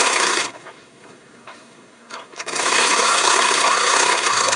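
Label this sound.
file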